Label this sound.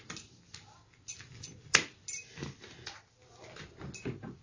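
playing cards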